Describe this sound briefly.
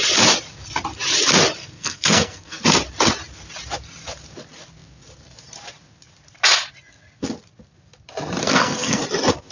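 Packing tape being ripped off and bubble wrap and cardboard handled while a parcel is unwrapped.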